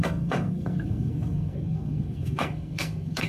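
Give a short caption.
Hand hammer driving nails through cane ladder rails into wooden rungs: sharp strikes in quick runs of several blows, with short pauses between runs.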